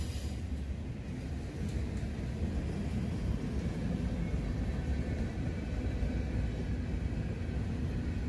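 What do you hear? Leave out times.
Norfolk Southern freight cars rolling past with a steady low rumble.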